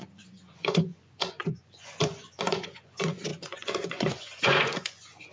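Cards being handled and laid out on a table: a run of irregular light clicks and taps, over a faint steady hum.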